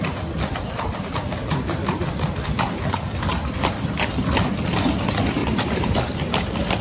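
Horses' iron-shod hooves clip-clopping at a trot on cobblestones as a line of horse-drawn carriages passes close by. The hoof strikes come in a quick, uneven clatter throughout, over a low rumble.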